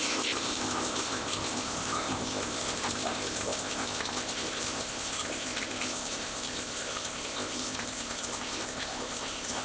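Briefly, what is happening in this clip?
Steady trickle of running water, with faint scattered clicks.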